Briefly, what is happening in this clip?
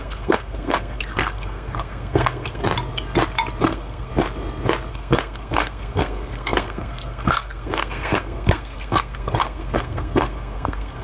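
Close-miked chewing of raw sesame and anise seeds with passion fruit.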